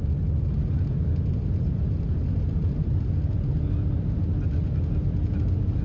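Cabin noise inside an L0 series superconducting maglev car running at about 460–480 km/h and still gaining speed: a steady, loud low rumble. A faint steady hum joins in about three and a half seconds in.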